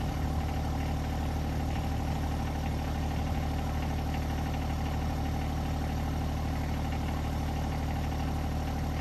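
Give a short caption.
John Deere 1025R compact tractor's three-cylinder diesel engine idling steadily.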